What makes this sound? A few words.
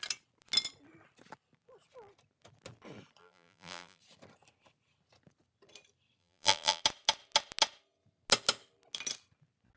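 ratchet wrench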